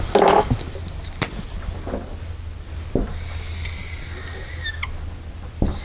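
A few sharp clicks and knocks as whiteboard markers are handled at the tray, then the faint high scratchy squeak of a dry-erase marker drawing a long stroke on a whiteboard during the second half.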